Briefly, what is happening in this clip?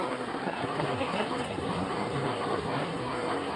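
Heavy tropical rain pouring down on the sea and the sailboat, a steady even hiss.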